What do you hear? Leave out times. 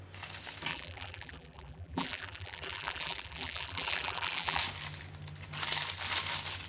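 Thin clear plastic packaging film crinkling and crumpling as it is handled and pulled off a small plastic dustpan.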